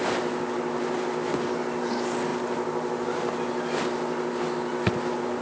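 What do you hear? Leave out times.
A steady hum of several held tones.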